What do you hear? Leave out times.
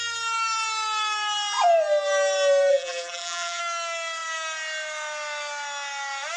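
Emergency vehicle siren wailing in repeated rising-and-falling sweeps, with a Chihuahua howling along.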